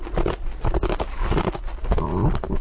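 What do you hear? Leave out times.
Hard clear ice being chewed, close to the microphone.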